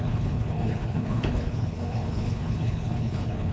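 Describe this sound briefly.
Hitachi 350 long-reach excavator's diesel engine and hydraulics running steadily, heard from inside the cab as the boom and bucket are worked.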